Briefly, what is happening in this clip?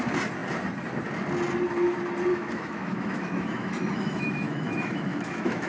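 Volk's Electric Railway car running along its track.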